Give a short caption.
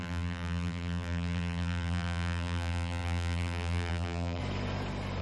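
Kubota BX2380 compact tractor's three-cylinder diesel engine starting: two short clicks.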